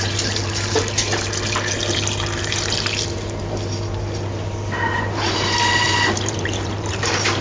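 Water poured from a jug into a pot of diced vegetables, splashing and trickling onto them, with a brief lull about three and a half seconds in before the pour picks up again.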